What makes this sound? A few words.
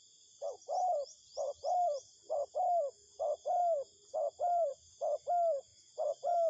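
dove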